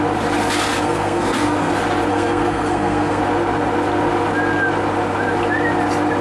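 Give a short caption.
Electric cutting tool's motor running steadily at one even pitch.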